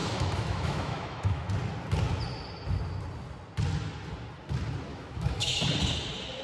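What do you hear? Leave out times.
Volleyballs being struck by hands and bouncing on a wooden sports-hall floor: an irregular scatter of sharp thuds and slaps, echoing in the large hall, with a few short high squeaks.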